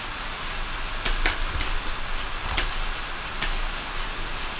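Sparse, faint clicks and light taps from a computer input device during sculpting, over a low steady hum.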